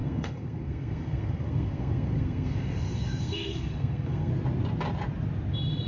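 Steady rumble of street traffic with motorbikes, broken by a couple of sharp clicks and brief high-pitched toots about three and five and a half seconds in.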